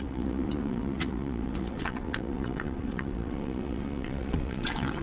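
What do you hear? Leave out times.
Hydraulic steering fluid squeezed from a plastic fill bottle through a clear tube into a SeaStar helm to prime it, with scattered small plastic clicks over a steady low rumble.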